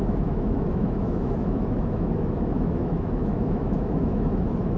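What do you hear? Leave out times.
Steady in-flight cabin noise of an Airbus A350-900: the deep, even rush of airflow and engines heard from a seat inside the cabin.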